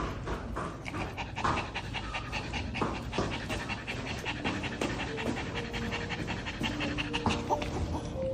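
Maltese dog panting quickly in an even rhythm.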